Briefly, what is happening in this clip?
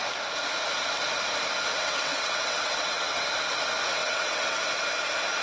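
Handheld electric heat gun blowing hot air steadily over a shrink-wrapped sublimation tumbler, shrinking the wrap tight: a continuous rush of air with a steady fan whine.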